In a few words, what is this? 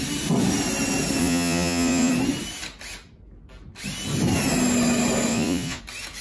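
cordless drill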